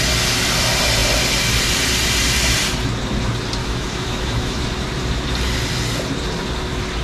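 Kitchen tap running water into a stainless steel saucepan holding eggs, filling it. The rush is brightest for the first three seconds, then softens to a gentler flow.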